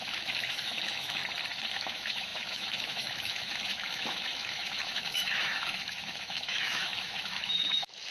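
Prawn and pointed-gourd curry simmering in a steel pan on a gas stove, with a steady sizzling, bubbling hiss. A ladle stirs through the gravy in the later part, and the sound cuts off suddenly near the end.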